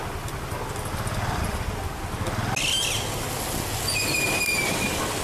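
Parakeet calls over a low steady background rumble: a short call about three seconds in, a longer, steadier call a second later with a sharp click in the middle, and another short call near the end.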